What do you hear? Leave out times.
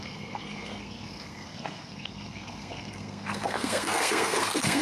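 Pool water splashing and sloshing as a pug paddles through it, in bursts with a few single splashes between.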